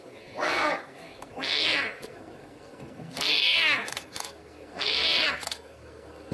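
Lion cub mewing: four high-pitched cries, about a second to a second and a half apart.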